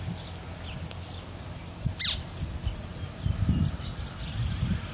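Treeswift calls: a few brief, thin, high chirps and one loud, sharp call about two seconds in, over an uneven low rumble.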